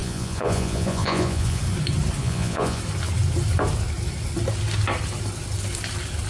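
Pot of soup broth at a rolling boil, a steady low bubbling, with about five sharp clicks spread through.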